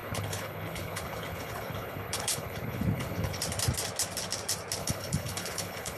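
Small metal chair-assembly bolts clicking and clinking as they are picked up, handled and set down one after another, over a steady low hum. The clicks come at an irregular pace, denser in the second half.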